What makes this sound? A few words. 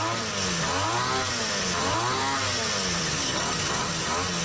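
brush cutter engine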